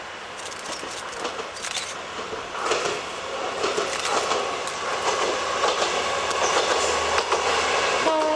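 Shimabara Railway KiHa 22 diesel railcar running past, its engine and wheels on the rails growing louder from about two and a half seconds in. A short horn blast sounds near the end.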